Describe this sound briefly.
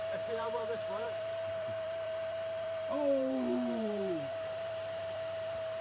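Hoover Dust Manager Pets 2300 W canister vacuum cleaner running steadily with a constant high motor whine while it sucks up bag dust and fluff.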